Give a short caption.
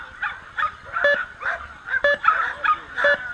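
Several excited dogs barking almost nonstop, in quick overlapping yaps and barks, typical of dogs waiting to race in flyball.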